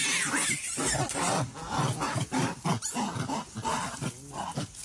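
Macaques calling: a rapid string of short squeals and grunting calls, with a shrill screech at the start.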